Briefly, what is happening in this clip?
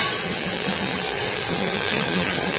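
Steady hiss of water steaming and boiling up in a pressure cooker just after it was poured onto hot oil and fried spices.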